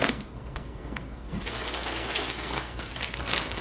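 Plastic retail packaging crinkling as bagged toys are handled: a brief rustle at the start, then a longer stretch of crinkling through the second half.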